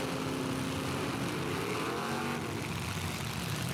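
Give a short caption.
Several demolition derby cars' engines revving up and down together, their pitch repeatedly rising and falling.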